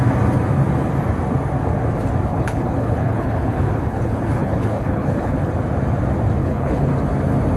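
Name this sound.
semi truck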